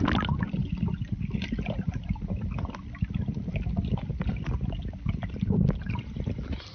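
A splash as a swimmer ducks under in a swimming pool, then the muffled, low rumbling and bubbling of water heard from a microphone under the surface, with a louder thump about five and a half seconds in.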